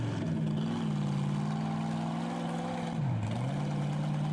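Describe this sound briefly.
A GMC mega mud truck's engine revving hard as it pushes through a mud pit.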